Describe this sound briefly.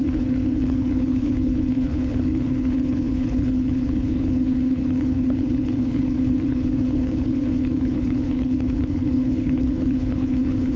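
RMRC Strix Strato-Surfer's electric motor and propeller running at a steady cruise, a constant hum with no change in pitch, heard from the onboard camera with wind rumbling over the microphone.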